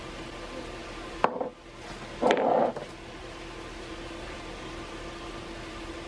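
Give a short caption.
Steady kitchen fan or appliance hum with a few fixed tones.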